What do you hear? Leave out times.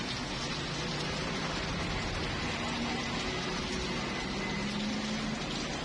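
Steady sizzling hiss of food frying in a cast-iron multi-hole pan on a gas stove.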